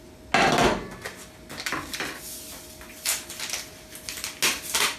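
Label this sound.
saucepan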